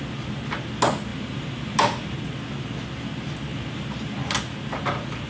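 Evacuation stair chair's handles being folded and latched closed: about six short metal clicks and clacks, spread unevenly, over a steady low hum.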